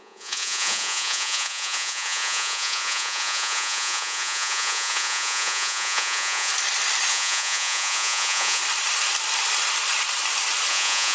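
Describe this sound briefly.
Turkey bacon sizzling in a frying pan on an electric stove.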